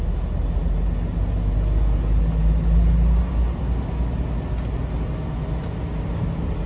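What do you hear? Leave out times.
Semi truck's diesel engine rumbling, heard from inside the cab while driving at low speed, its pitch rising and falling.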